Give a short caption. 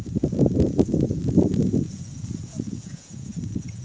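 A horse moving about on grass.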